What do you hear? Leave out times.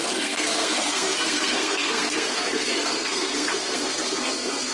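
Water from a spring fountain's two metal pipe spouts running in thin streams and splashing steadily into the basin.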